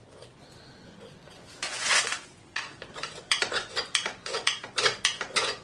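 Screwdriver scraping and clinking against the metal inside the outlet opening of a vintage Hoover Junior 119 upright vacuum, working at a part that has rusted itself on. One longer scrape about one and a half seconds in, then a quick run of a dozen or so short, sharp metal-on-metal scrapes toward the end.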